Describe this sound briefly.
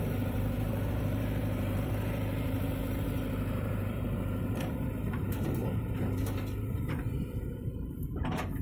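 Diesel engines of a JCB 3DX backhoe loader and a Mahindra 415 DI tractor running steadily at close range.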